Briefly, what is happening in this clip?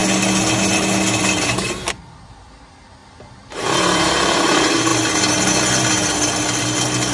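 Bosch 14.4 V cordless drill boring into steel with a twist bit.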